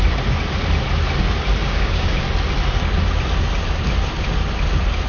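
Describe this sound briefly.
Heavy rain on a moving car, heard from inside the cabin, over a steady low rumble of the car driving through floodwater.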